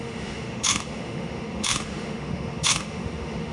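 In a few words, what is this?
shockwave therapy device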